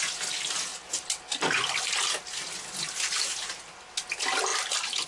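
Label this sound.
pouring water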